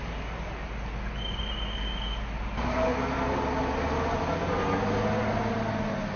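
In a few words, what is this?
bus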